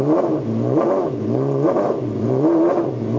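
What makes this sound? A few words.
race car engine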